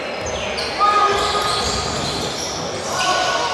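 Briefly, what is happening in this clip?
Basketball game in a large, echoing gym.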